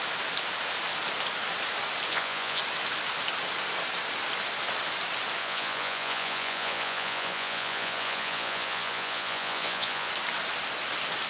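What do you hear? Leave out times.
Steady rain falling on wet ground and puddles, a dense, even hiss with the odd sharper drop splash standing out.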